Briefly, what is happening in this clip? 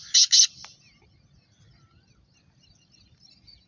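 Black francolin calling.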